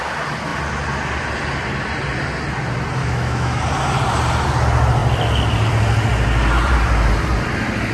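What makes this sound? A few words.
traffic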